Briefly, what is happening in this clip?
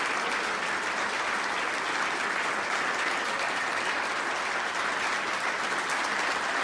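Large audience applauding steadily.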